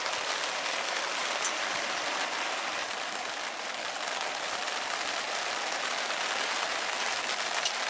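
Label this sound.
rain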